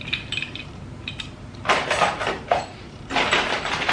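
Small zinc-plated steel fastener parts (lock sliders and bolts) clinking against an aluminium extrusion profile as they are handled, then two short scraping, rustling sounds about two and three and a half seconds in as the parts and profile are moved.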